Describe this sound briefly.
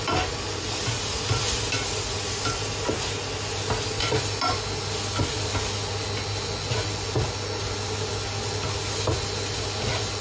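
Sliced bacon and dried chillies frying in a non-stick pan with a faint sizzle as they are stirred.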